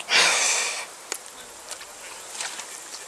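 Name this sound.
breath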